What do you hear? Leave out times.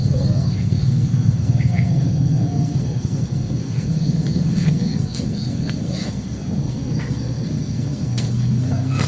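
Outdoor ambience.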